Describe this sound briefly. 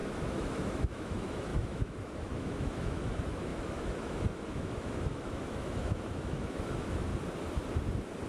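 Surf breaking on a beach in a steady, loud rush, with strong wind buffeting the microphone and adding a heavy low rumble.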